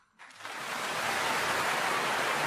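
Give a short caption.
A large concert-hall audience applauding: one early clap.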